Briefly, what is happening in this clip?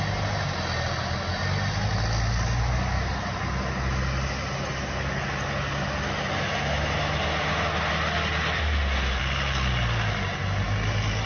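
Diesel engine of a Kubota DC70 rice combine harvester running steadily under load as it cuts.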